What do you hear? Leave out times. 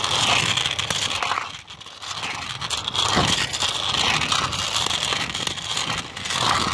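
Rustling, scraping and knocking handling noise from a hand-held phone swinging at walking pace, with wind on the microphone.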